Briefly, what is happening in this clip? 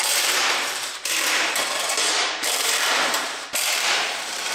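A few light clicks.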